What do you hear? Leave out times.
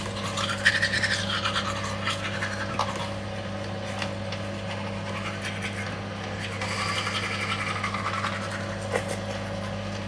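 Teeth brushed by hand with an electric toothbrush whose battery is dead: soft, irregular scrubbing of the bristles, with no motor buzz. A steady low hum runs underneath.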